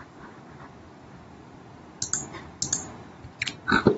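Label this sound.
computer mouse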